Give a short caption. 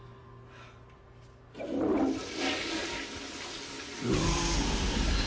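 A toilet flushing.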